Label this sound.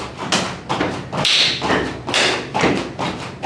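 footsteps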